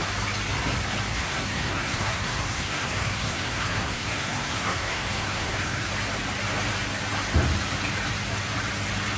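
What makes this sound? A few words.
running water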